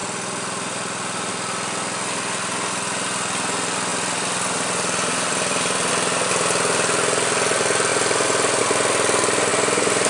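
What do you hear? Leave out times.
Predator 212 single-cylinder engine on a Troy-Bilt Horse tiller running steadily.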